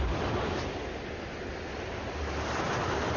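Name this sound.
ocean waves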